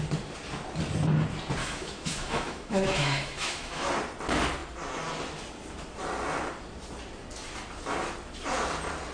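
Knocks, clatter and rustling as clothes and hangers are handled in a closet, with a sharp knock about four and a half seconds in.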